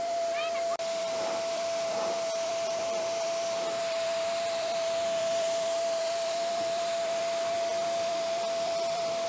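Electric balloon pump used as a blower to dry a wet parrot: a steady rush of air with a constant whine from its motor.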